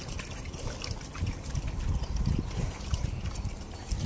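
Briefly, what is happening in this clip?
A pig sucking up a watery mash of boiled produce and pig feed from a pan with its snout, slurping steadily.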